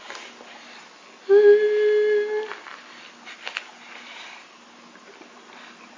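A woman hums one steady, level-pitched "mmm" through a mouthful of burger, about a second in, lasting just over a second. Faint clicks of chewing come around it.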